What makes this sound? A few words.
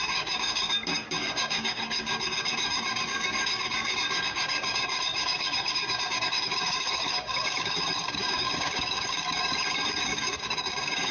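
screech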